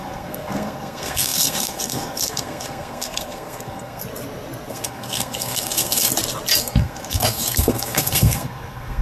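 A calico kitten's paws patting and shifting on a sheet of bubble wrap, the plastic giving faint, scattered crinkling clicks. The clicks grow denser in the second half, with a few soft thumps near the end.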